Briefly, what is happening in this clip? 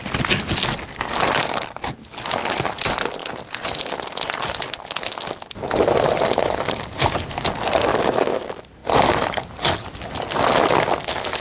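Foam-bead slime (floam) being squeezed and stretched by hand, crackling and crunching densely as the beads pop and rub.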